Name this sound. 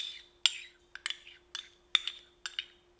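frying pan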